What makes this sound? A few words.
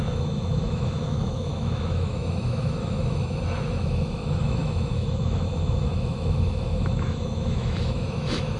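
blowtorch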